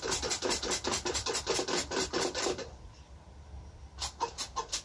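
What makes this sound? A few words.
scratching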